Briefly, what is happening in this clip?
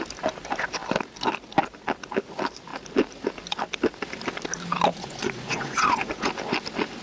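Close-miked biting and chewing of a soft, creamy food: a dense run of smacking mouth clicks, with a few louder ones.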